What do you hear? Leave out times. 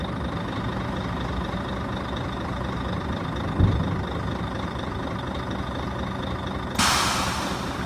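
Tandem-axle tipper trailer's steel dump body being lowered over a truck's steady idle.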